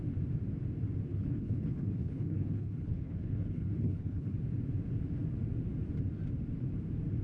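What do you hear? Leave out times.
Steady cabin rumble of a Boeing 777-200ER on final approach, engine and airflow noise heard inside the cabin, deep and unchanging.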